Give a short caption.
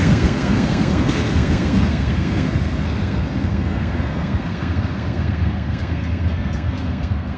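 Norfolk Southern grain train of covered hopper cars rolling past, its steel wheels rumbling and clicking on the rails.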